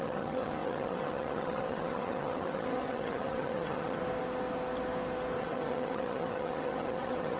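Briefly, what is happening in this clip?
Steady machine hum with a constant whine from the CNC knee mill's DC servo axis drive while the table is jogged along its axis. The whine holds one pitch and level throughout.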